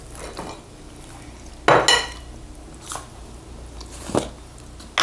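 A few separate sharp clinks and knocks of tableware and a jar handled on a table, the loudest two close together about one and a half seconds in, as an orange plastic screw lid is twisted off the jar.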